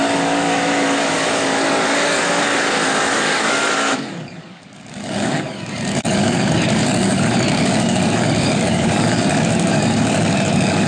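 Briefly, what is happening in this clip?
Super modified pulling tractor's supercharged engines running hard through a pull.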